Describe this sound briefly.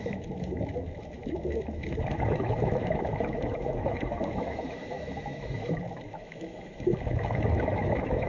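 Scuba regulator breathing heard underwater.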